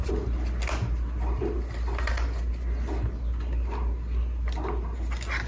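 Light clicks and small scrapes of a Stihl 8 mm T-wrench turning the nuts on a chainsaw's air filter holder, with one sharper click about half a second in, over a low steady hum.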